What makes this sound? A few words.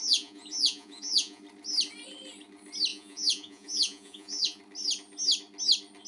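chick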